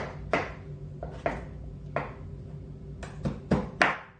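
Kitchen knife chopping through hard raw squash, the blade knocking down onto a plastic cutting board. About eight sharp chops at an uneven pace, coming quicker in a run of four near the end.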